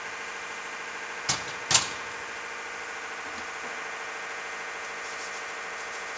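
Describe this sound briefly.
A steady hum runs under scattered sharp clicks and knocks.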